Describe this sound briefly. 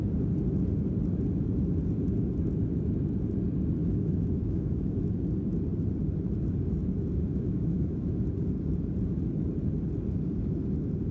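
Boeing 737-700 cabin noise from a seat over the wing while the airliner taxis.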